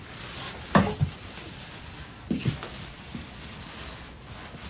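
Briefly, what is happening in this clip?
Flat floor mop with a cleaning sheet pushed back and forth over wooden flooring: a soft, repeated rubbing swish, with a few light knocks of the mop head.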